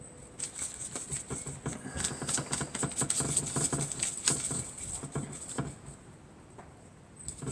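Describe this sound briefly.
Flat paintbrush dabbing and scrubbing paint on a palette while mixing a green: faint, quick pattering taps and scrapes in two spells.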